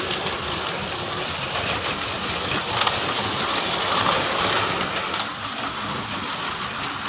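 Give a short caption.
Battery-powered Plarail toy trains running on plastic track: small motors and gears whirring steadily, with wheels clicking and clattering over the track joints.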